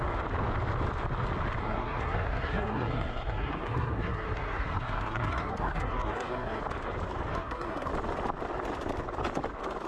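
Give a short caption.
Steady rushing and low rumbling noise of riding along on an electric scooter.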